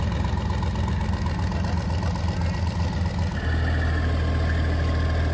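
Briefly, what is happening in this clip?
Burnout pickup truck's engine idling with a choppy, uneven lope as it creeps up onto a car-hauler trailer.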